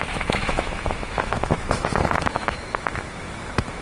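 Irregular close crackling and rustling as a cat's fur rubs against the camera's microphone, a run of short, uneven clicks.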